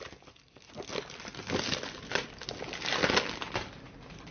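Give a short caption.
Clear cellophane wrapper crinkling and tearing as it is pulled off a cardboard perfume box.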